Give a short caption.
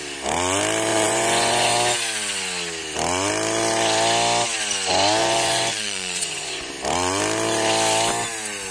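Petrol backpack brush cutter cutting tall grass.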